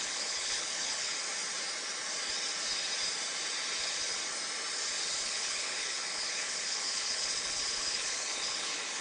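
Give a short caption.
Air-acetylene brazing torch flame hissing steadily while it heats a copper refrigerant line joint at an AC condenser's service valve.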